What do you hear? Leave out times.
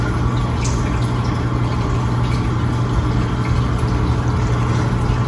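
Reef aquarium running: the circulation pumps give a steady low hum, under water trickling with a few faint drips.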